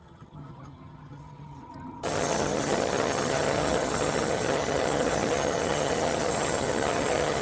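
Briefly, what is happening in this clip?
Older electric band sawmill sawing a log lengthwise into a board.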